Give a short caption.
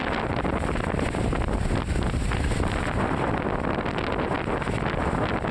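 Strong wind buffeting the microphone without a break. Underneath it run the diesel engine of a PTS-M tracked amphibious transporter coming ashore and waves breaking through ice on the shore.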